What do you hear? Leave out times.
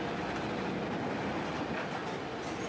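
DAF articulated lorry with a curtainsider trailer driving past and pulling away: diesel engine running under tyre rumble and trailer rattle.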